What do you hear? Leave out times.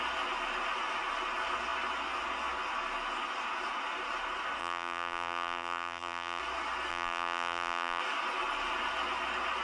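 A large audience applauding in a hall.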